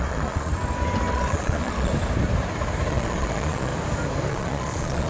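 Steady low rumble of a chairlift in motion, heard from a moving chair as it rides along the haul rope.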